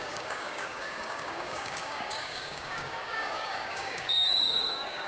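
Gym crowd chatter in the background, then a referee's whistle blows one steady blast of just over a second near the end, the signal that authorizes the next serve.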